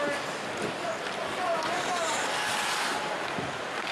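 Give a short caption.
Ice hockey play: skates scraping on the ice and sticks clicking against the puck, over a steady arena crowd murmur.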